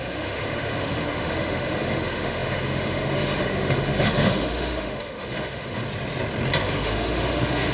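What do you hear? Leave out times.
Backhoe loader's diesel engine running under load as its front bucket pushes over a brick wall, with knocks and clatter of falling bricks and debris.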